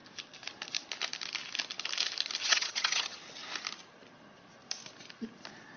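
Plastic binder pages crinkling as trading cards are handled: a run of small crackles and clicks over the first four seconds, then only a few faint clicks.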